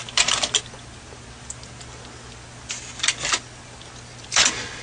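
Computer keyboard typing: a quick run of keystrokes in the first second, a few more clicks about three seconds in, and one sharp, louder click near the end.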